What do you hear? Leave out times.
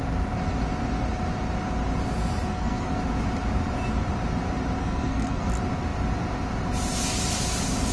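Lathe and tool-post grinder running while grinding a rubber roller's shaft: a steady machine hum with several steady tones.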